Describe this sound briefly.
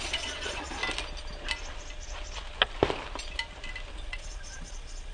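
Metal climbing gear on a harness clinking and scraping as a climber moves up snowy rock: irregular sharp clicks.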